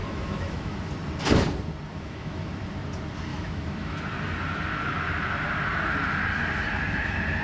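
SkyTrain car's linear induction motor whining and rising steadily in pitch as the train pulls out of the station and gathers speed, over a steady low hum. A single loud thump about one and a half seconds in.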